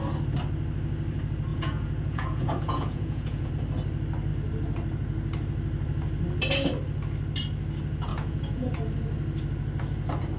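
Steady low drone of a ship's engine and machinery carried through the cabin, with scattered clinks of spoons and ladles against metal pots and dishes, the loudest about six and a half seconds in.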